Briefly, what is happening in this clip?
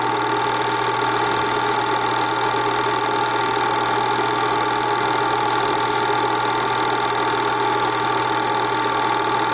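Film projector running steadily: a continuous motor hum with mechanical clatter, unchanging throughout.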